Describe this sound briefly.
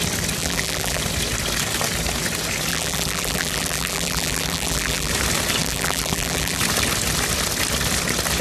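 Steady stream of water from an outdoor spigot pouring and splashing onto a box turtle's shell and the wet ground around it.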